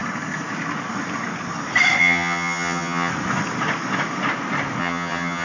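Distant vintage vehicles running steadily as a vintage fire engine crosses a bridge, with one short, high-pitched toot about two seconds in.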